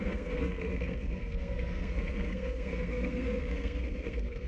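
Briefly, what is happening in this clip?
A motor running steadily at constant pitch, over a low rumble.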